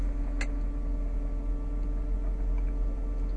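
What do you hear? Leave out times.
Steady low hum inside a car's cabin, with a few faint light clicks spread through it.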